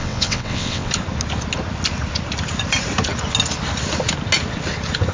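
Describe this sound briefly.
Chopsticks clicking and tapping against bowls as several people eat noodles, with soft slurping now and then.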